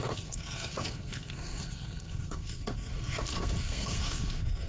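Noise aboard a small outrigger fishing boat at sea: a low steady rumble with scattered light taps and patter.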